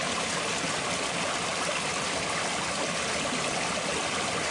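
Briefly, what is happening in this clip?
Gentle forest stream flowing and trickling in a steady, even rush of water, more hiss and splash than low rumble.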